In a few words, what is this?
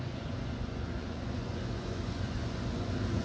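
train horn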